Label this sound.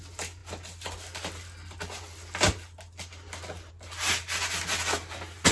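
scissors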